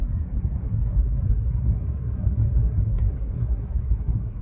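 Steady low road and engine rumble inside the cabin of a moving Buick car, cutting off suddenly near the end.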